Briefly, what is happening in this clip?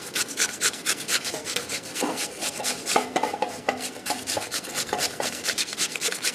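Bottle gourd being grated by hand on a metal box grater, on the medium holes.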